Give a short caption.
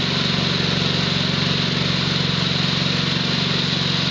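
Tractor-mounted snowthrower powered by a 6 HP Tecumseh H-60 single-cylinder engine, running steadily under load while clearing snow.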